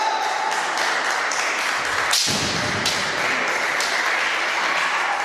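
Kendo bout in a reverberant gym hall: the fighters shout kiai while bamboo shinai crack together and feet stamp on the wooden floor, with one loud sharp hit about two and a half seconds in.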